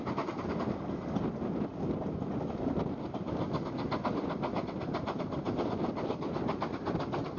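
Steam-hauled train of coaches behind LMS Ivatt tank engine no. 41312 running at speed, heard from an open carriage window: a steady rush of wheels on rail and moving air, with a quick, even beat running through it.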